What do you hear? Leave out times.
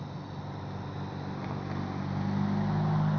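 Motor vehicle engines on the road.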